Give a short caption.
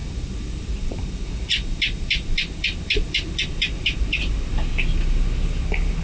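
An animal call.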